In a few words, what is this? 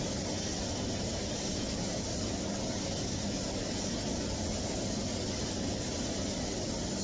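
spray gun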